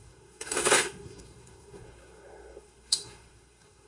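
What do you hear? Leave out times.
Kitchen utensils being handled at a wok.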